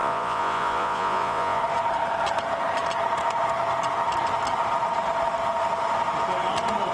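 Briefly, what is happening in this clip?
Toy trains running on three-rail metal track: a steady electric whine in two pitches over the rumble of wheels on the rails, with scattered light clicks.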